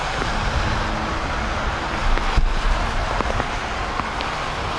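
Vehicles running through shallow floodwater on a road, heard as a steady wash of engine, tyre and water noise with a low rumble.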